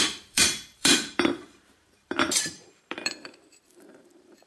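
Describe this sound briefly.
Hand hammer striking a hot 1/2 x 1 inch steel bar over the anvil's edge, bending it down: about a dozen sharp, ringing metal-on-metal strikes at uneven intervals.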